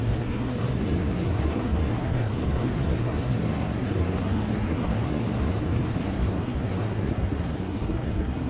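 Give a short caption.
Large mountain waterfall swollen with monsoon rain.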